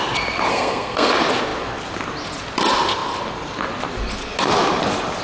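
Tennis rally on a hard court: four sharp racket strikes on the ball, roughly one every one and a half seconds, with lighter ticks of ball bounces and footwork between them. The strikes by the near player, about a second in and near the end, are the loudest.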